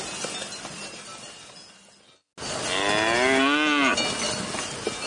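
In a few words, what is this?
cow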